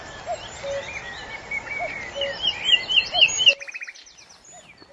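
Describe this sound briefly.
Woodland birdsong: several birds chirping.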